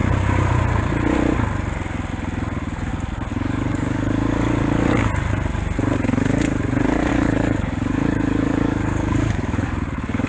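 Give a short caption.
KTM 500 single-cylinder four-stroke dirt bike engine under changing throttle on rough single track.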